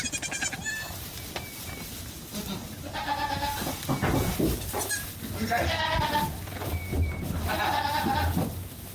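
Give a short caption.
Goat kids bleating again and again.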